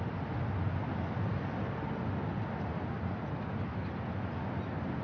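Urban park ambience: a steady wash of distant city traffic with no distinct events standing out.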